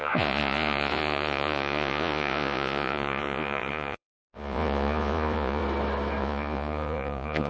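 Car sound system playing loud with steady deep bass notes; the sound drops out for a split second about four seconds in.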